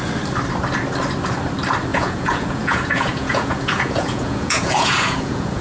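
A pug lapping water from its floor bowl: faint, irregular wet clicks and slurps.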